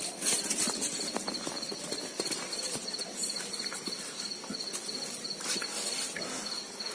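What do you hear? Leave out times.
Street puppies scuffling and play-fighting on a concrete floor: a run of soft scratches and clicks from paws and bodies.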